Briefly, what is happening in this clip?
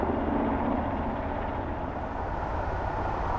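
Steady rumble of military helicopter rotors and turbine engines in flight, an NH90 among them.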